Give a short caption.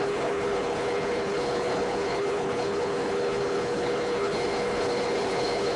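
Helicopter in flight heard from inside the cabin.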